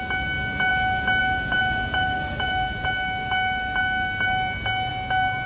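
Railway level-crossing warning bell ringing steadily, about two strokes a second, the signal that the barrier is down and a train is due. Low street-traffic rumble underneath.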